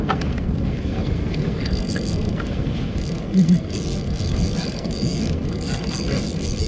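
Steady wind and water rush on a kayak-mounted camera's microphone while an angler plays a hooked fish on a spinning rod, with faint ticks from the reel. A brief low tone sounds just under three and a half seconds in.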